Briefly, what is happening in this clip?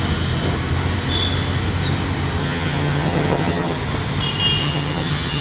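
Busy road traffic heard from a moving vehicle: a steady low engine rumble, with vehicle horns tooting several times.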